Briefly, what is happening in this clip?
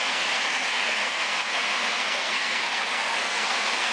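Water rushing through a large concrete storm drain tunnel: a steady, unbroken hiss.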